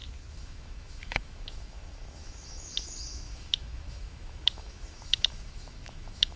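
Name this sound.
Geiger counter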